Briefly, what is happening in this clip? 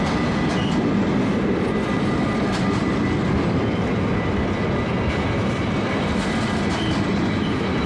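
Freight wagons, tank cars and covered sliding-wall wagons, rolling past at steady speed: a continuous rumble of steel wheels on rail with clicks of wheelsets over the rail joints and a thin, steady high whine.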